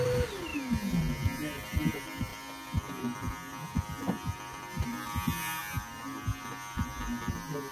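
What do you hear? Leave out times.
Cordless electric hair clipper buzzing steadily while cutting a taper at the nape, with light ticks as the blade works through the hair.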